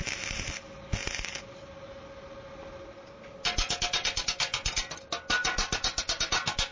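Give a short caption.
Four short bursts of stick-welding arc crackle as tack welds are laid on a steel spring-compressor tool.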